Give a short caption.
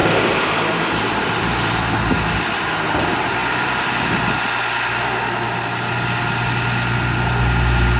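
Dongfeng dump truck's diesel engine running hard to drive the hydraulic hoist as the loaded bed tips, with soil spilling out of the tailgate.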